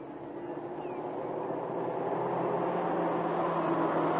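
A 1930s car's engine running as it drives closer across an open dirt field, growing steadily louder.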